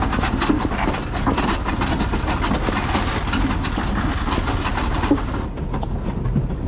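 Massey Ferguson 711 potato harvester working, its chains and turning parts rattling and clattering continuously, over the steady drone of the Massey Ferguson 35 tractor's engine. The rattle turns duller from about five seconds in.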